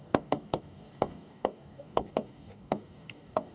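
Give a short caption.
Pen tip tapping and scratching on the glass of a touchscreen whiteboard as words are handwritten.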